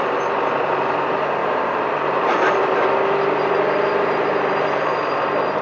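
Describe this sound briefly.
John Deere 410 backhoe's engine running steadily under hydraulic load as the boom and bucket are worked, its note shifting as the load changes. A few sharp knocks stand out over the drone.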